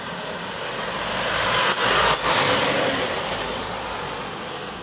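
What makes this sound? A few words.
fire engine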